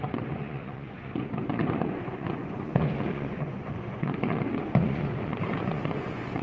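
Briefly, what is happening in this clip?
Aerial fireworks display.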